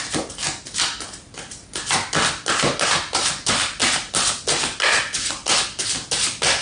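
Tarot deck being shuffled by hand: soft, quick slaps of cards falling against each other, about three or four a second, with a brief pause a little over a second in.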